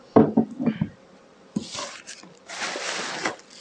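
A glass bottle set down on a wooden table with a sharp knock, followed by a few lighter taps. After a short pause comes a soft plastic rustle as a bag-wrapped item is lifted out of a cardboard box.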